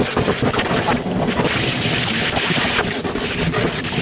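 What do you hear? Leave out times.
Handheld shower head spraying water onto a dismantled tower fan's plastic grille and housing in a bathtub, rinsing off built-up dust. A steady rush of spray that breaks off briefly a few times as the spray is moved.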